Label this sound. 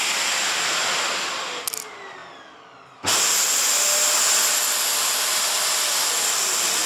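vacuum cleaner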